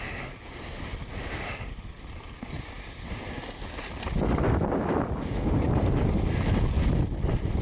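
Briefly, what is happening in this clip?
Wind noise on a helmet-mounted action camera's microphone, with a downhill mountain bike's tyres rolling over a dirt trail.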